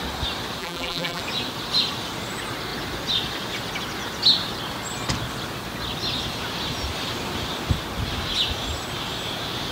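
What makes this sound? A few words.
bird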